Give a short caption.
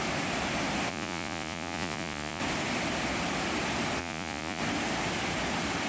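Large tiered waterfall pouring over rock ledges into a pool: a loud, steady, even rush of falling water with no let-up.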